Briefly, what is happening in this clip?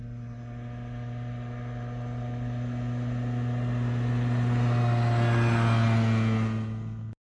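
Kymco Agility 50cc scooter riding up and passing by, its small engine's drone growing steadily louder and dropping slightly in pitch as it goes past. After an abrupt cut, the same engine is heard from on board, its pitch rising as it accelerates.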